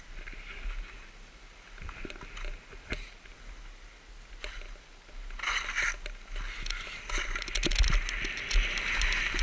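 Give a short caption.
Skis scraping and hissing over packed, chopped-up snow on a downhill run.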